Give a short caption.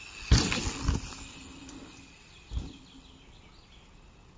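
Mountain bike riding over dirt jumps: the hiss of tyres on dirt swells and fades as the bike passes.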